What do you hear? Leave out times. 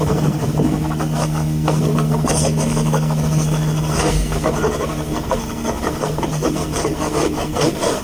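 Hand-held razor-blade scraper pressed hard against windshield glass, scraping a holographic foil registration sticker off in many short, irregular strokes. A steady low hum runs underneath.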